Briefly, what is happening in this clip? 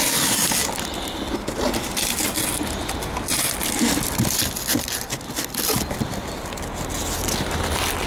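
Plastic packing tape being peeled and ripped off a cardboard parcel box, in a series of irregular short ripping and crinkling bursts, with cardboard scraping as the box is handled and opened.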